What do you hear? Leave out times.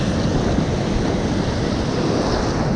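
Small waves breaking and whitewater washing through the shallows: a steady rushing noise with no clear single splash.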